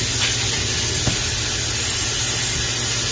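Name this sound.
hiss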